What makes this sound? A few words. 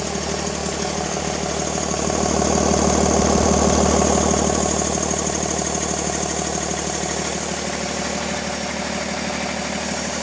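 diesel engine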